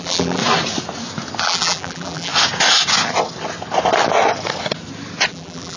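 Irregular bursts of close rustling and scuffling, about five in all, as nursing kittens squirm against their mother's fur and the blanket.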